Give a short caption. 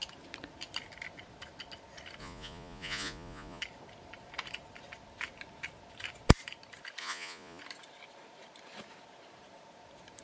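Hard plastic parts of a vintage G1 Transformers toy clicking and clattering as it is handled.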